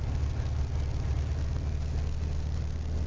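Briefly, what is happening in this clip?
Cabin drone of a moving 1970 VW Transporter: the steady low hum of its rear air-cooled flat-four engine mixed with road noise.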